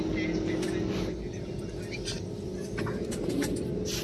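Steady jet airliner cabin noise: the engines and airflow make an even rumble with a faint hum. It starts after a split-second dropout.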